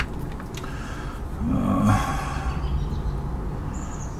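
A man's brief hum through the nose about two seconds in, over a steady low background hum, with a few faint clicks at the start.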